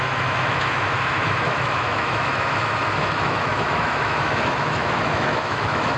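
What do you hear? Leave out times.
Snow plow dump truck running steadily as its front blade pushes snow along the road: a continuous engine rumble under a steady scraping, rushing noise.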